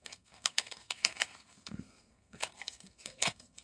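Irregular light clicks and scrapes of a deck of playing cards being handled and slid into a thin cardboard box.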